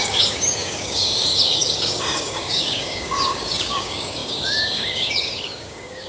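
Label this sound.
birds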